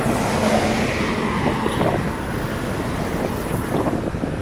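Wind rushing over the microphone on an open seafront, a steady noise strongest in the low range, with a few faint footsteps.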